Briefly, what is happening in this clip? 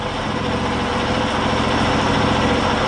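Small gasoline engine of a LumberMate portable band sawmill running steadily, without cutting.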